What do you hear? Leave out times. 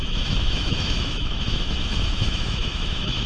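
Wind rushing over the microphone of a camera mounted on the outside front of a moving car, over a steady low rumble of road and tyre noise.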